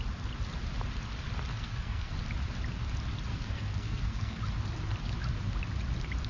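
Steady rush of river water with rain falling, scattered small raindrop ticks over a low rumble.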